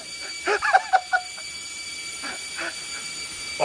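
A man gagging and retching while brushing his teeth deep at the back of his mouth: a run of short, strained, croaking throat sounds that bend in pitch, then a short spit near the end.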